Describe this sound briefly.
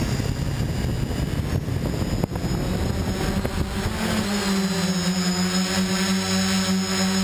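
Electric motors of a radio-controlled model aircraft whining steadily over wind buffeting the microphone.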